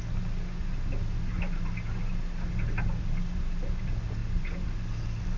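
Steady low hum of a boat's outboard motor, with light irregular ticks as a fishing reel is worked while playing a fish.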